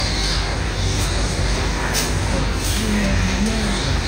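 Outdoor ambience: small birds chirping now and then over a steady low background rumble, with a faint distant voice about three seconds in.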